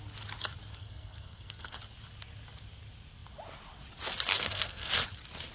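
Dry leaf litter on a forest floor rustling and crunching as a person moves through it, in a loud patch a little after four seconds in and a short burst near five seconds.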